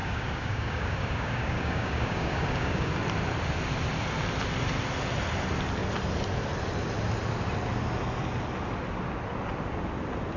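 Airbus A320's jet engines at takeoff thrust as it climbs away, a steady low rumble. The higher part of the sound thins out near the end as the jet draws farther off.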